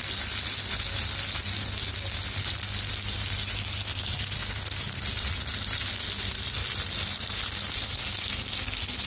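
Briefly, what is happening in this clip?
Oil sizzling and crackling steadily around a whole masala-coated fish shallow-frying on a flat iron griddle, with a faint low hum underneath.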